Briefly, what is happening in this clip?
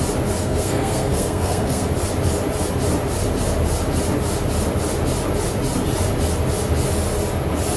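Neixo A3 direct-to-garment flatbed printer at work.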